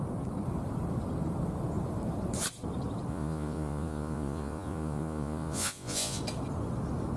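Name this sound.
air rifle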